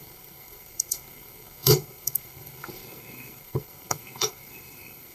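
Lock-picking tools working in a cheap cruciform (cross-keyway) lock: a handful of sharp little metal clicks, the loudest about two seconds in and three more in quick succession a little past the middle.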